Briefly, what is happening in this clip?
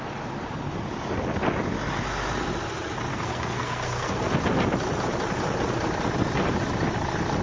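Wind and riding noise on an action camera's microphone.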